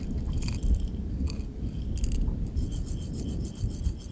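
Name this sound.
tea leaves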